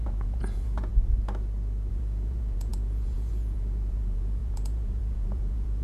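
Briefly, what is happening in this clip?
Scattered computer mouse clicks over a steady low hum.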